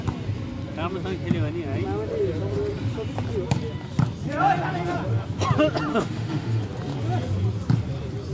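Volleyball rally: several sharp hand-on-ball hits at irregular intervals, among the shouts and calls of players and spectators.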